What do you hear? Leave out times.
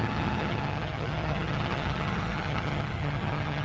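Cummins ISM 10.8-litre inline-six turbo diesel running steadily to drive the Terex crane's hydraulics through the PTO.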